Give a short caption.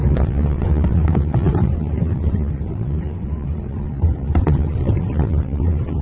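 Fireworks display going off: an irregular run of sharp bangs and crackling pops over a low continuous rumble.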